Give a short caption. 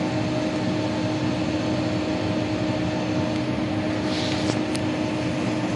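A steady machine hum with a constant low tone.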